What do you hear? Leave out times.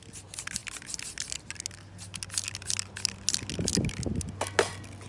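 Fingertips rubbing and dabbing wet spray paint on a paper stencil picture, giving irregular scratchy crackles and scrapes.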